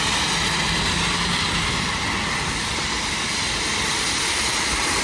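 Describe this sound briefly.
Cars passing on a wet road, their tyres hissing over a steady background hiss. Three passes swell up and fade away.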